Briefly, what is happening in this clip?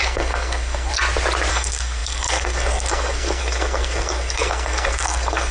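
Close-miked eating sounds: a person chewing and slurping instant noodles.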